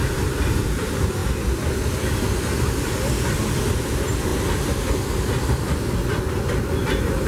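Steady rumble and clatter of a narrow-gauge railroad passenger car rolling along the track, heard from aboard, with faint clicks of the wheels over rail joints toward the end.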